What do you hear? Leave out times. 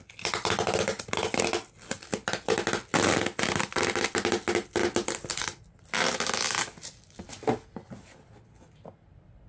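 Packaging being unwrapped by hand: irregular bursts of crinkling and rustling wrapping.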